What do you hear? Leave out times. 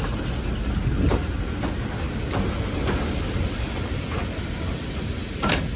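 Class 35 Hymek diesel-hydraulic locomotive running past hauling a rake of coaches.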